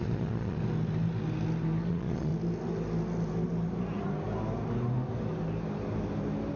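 Single-seater formula race car's engine running at low, steady revs as it rolls slowly past, with other cars' engines behind it.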